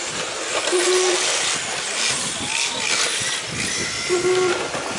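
Electric RC cars racing on asphalt: a high, hissing rush of motors and tyres that swells and fades as the cars pass. Two short steady beeps sound about a second in and near the end.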